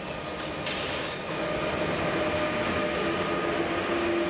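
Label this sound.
freight train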